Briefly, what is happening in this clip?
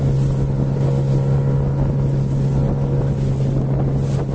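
Outboard motor of an inflatable boat running steadily under way, a constant low drone that holds one pitch throughout, with wind buffeting the microphone.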